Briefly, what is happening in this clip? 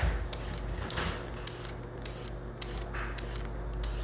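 Handheld swivel vegetable peeler scraping down a raw carrot in a series of short, irregular strokes, peeling it.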